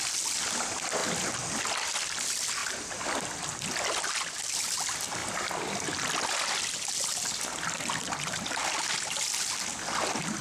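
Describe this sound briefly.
Water splashing and sloshing as a bamboo pole is dipped and pushed through deep still water to move a bamboo raft.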